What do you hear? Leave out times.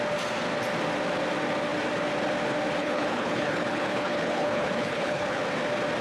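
Funicular drive machinery running.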